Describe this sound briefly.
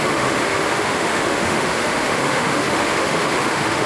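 Heavy rain falling steadily: a dense, even hiss that does not change.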